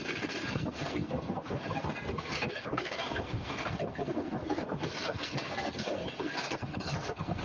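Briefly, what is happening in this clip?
Passenger train running, heard from an open coach doorway: a steady loud rush of wind and rolling noise from the wheels on the track, with irregular knocks throughout.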